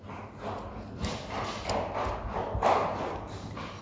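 Close handling noise of a microphone being fitted onto its stand: irregular knocks, clicks and rubbing right at the microphone.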